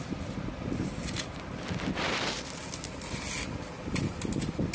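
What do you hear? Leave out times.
Rubbing and scraping handling sounds.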